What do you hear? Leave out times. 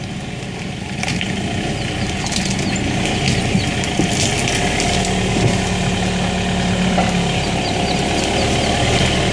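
Steady low hum of an idling engine.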